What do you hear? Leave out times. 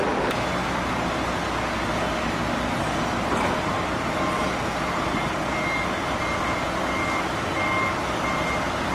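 Diesel engines of wheel loaders fitted with forks running.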